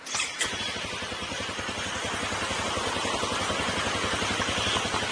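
Honda CRF250 Rally's single-cylinder engine starting about half a second in, then running with a steady pulsing beat that grows gradually louder.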